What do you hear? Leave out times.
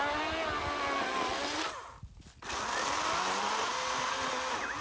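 Wild Badger Power 40-volt battery chainsaw cutting through a large pine log, its motor pitch wavering as the chain bogs and frees in the wood.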